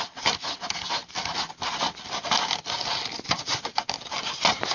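Handling noise: fingers rubbing and scratching right against the camera, with a run of small clicks and a sharper click near the end.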